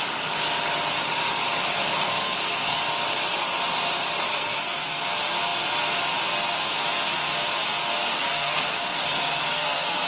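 A power abrasive tool grinding or sanding metal steadily, with a faint hum of a motor running under it. It stops abruptly shortly before the end.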